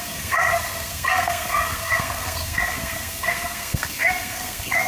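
A dog barking in a steady series, about two short barks a second, faint and distant.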